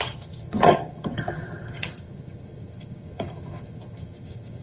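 Craft paint and brush being handled on the work table. A sharp click, then a louder knock with a short ring, then about a second of scratchy rubbing ending in another click, with a faint tick later.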